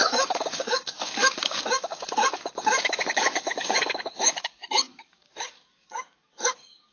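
A captured white-breasted waterhen calling in distress: a fast run of harsh calls mixed with rustling for about five seconds, then short calls repeated about twice a second.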